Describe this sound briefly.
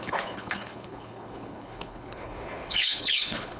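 Budgerigars fluttering their wings in short flights and chirping, in many short irregular bursts.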